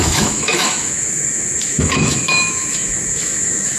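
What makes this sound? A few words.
knife chopping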